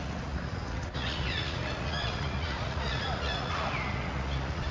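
Short high-pitched animal calls, several rising or falling chirps and squeaks starting about a second in, over a steady low rumble.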